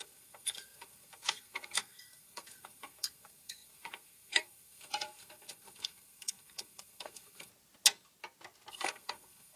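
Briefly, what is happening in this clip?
Irregular clicks and small metallic ticks of a screwdriver turning the spring-loaded screws of a CPU heatsink inside a desktop PC case, with a few louder sharp clicks.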